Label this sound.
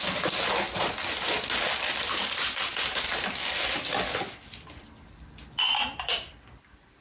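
plastic wrap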